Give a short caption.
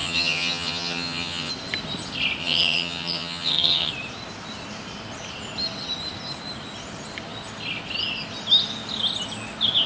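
Songbirds chirping and trilling in scattered short phrases over a steady distant city hum.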